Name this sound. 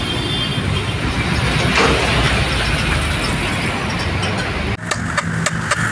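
hammer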